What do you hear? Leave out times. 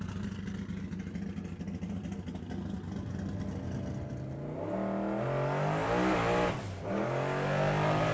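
Twin-turbo Ford Coyote V8 idling.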